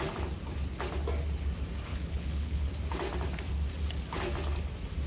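Butter melting and sizzling faintly in a nonstick wok, stirred with a wire whisk, with a few soft swishes of the whisk against the pan. A steady low hum runs underneath.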